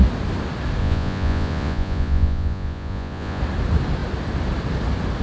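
Wind buffeting the microphone in gusts: an uneven low rumble with a thin hiss over it, strongest in a couple of gusts at the start.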